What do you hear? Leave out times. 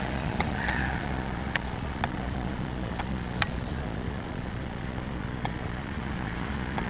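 Road traffic: a steady low engine hum throughout.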